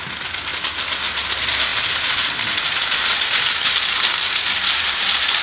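Sheets of paper shaken and crumpled overhead by three performers: a dense crackling rustle that grows steadily louder.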